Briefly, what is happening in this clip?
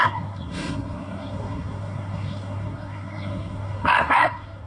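Small-dog barking.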